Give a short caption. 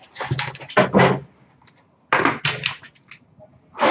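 Trading card packaging being handled and opened by hand: irregular crinkling and rustling of box and wrapper, with short sharp clicks and scrapes, in bursts with brief pauses.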